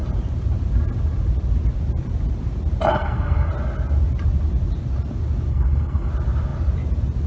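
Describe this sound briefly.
Used engine oil pouring in a steady stream from the oil pan's drain hole into a milk pail, heard as a faint soft splashing.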